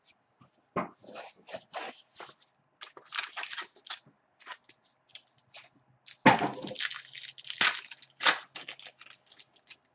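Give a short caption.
Plastic packaging of a sealed baseball-card box being torn open and crinkled by hand.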